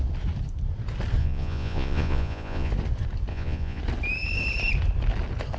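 Downhill mountain bike ridden fast down a dirt forest trail: heavy wind rumble on the rider's camera microphone, with the bike rattling and knocking over ruts and roots. A short high squeal comes about four seconds in.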